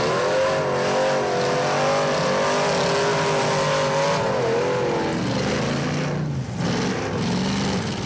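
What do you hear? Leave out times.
Several demolition-derby pickup truck engines revving hard, their pitch wavering and rising and falling as the trucks accelerate.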